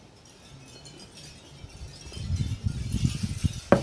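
A person drinking beer from a glass, with a run of low swallowing gulps in the second half. Just before the end there is a short knock as the glass is set back down on a wooden table.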